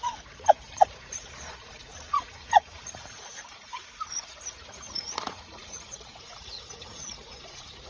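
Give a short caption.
Dog whining in eagerness at fish in the pond.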